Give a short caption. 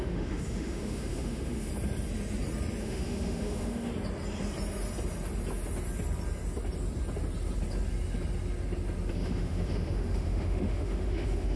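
MBTA commuter rail passenger coaches rolling past: a steady rumble of wheels on rail.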